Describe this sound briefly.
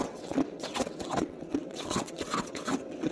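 Ice being chewed in the mouth close to the microphone.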